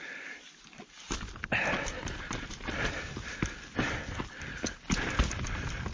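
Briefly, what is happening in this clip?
Mountain bike descending a dirt forest trail at speed: knobby tyres rumbling over dirt and roots, with the bike rattling and knocking over bumps.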